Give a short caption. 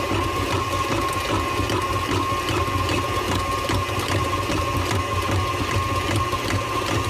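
KitchenAid Heavy Duty Plus stand mixer switching on and running with its flat beater shredding cooked chicken breasts: a steady motor whine with a rapid clatter from the beater.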